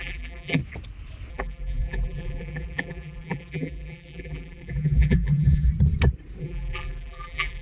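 Steel sheets clicking and knocking against each other and the bench as they are stacked by hand, then a loud rough rattling handling noise that ends in a sharp metallic snap as locking pliers are clamped shut on the stack.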